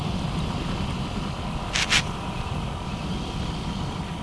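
Steady low rumble of a Yamaha NMAX 155 single-cylinder scooter being ridden along a road, its engine mixed with wind noise on the handlebar camera's microphone. Two short hissing ticks come about two seconds in.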